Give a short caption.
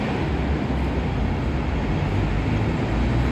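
Steady road-traffic rumble on a city street, swelling now and then as vehicles pass.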